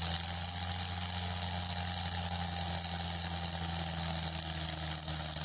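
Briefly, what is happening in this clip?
Spitfire's Rolls-Royce Merlin V12 engine running steadily at idle on the ground, its propeller turning.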